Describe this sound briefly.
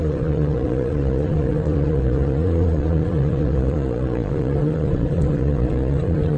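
Steady machine hum: a low drone with a few higher steady tones, holding at an even level.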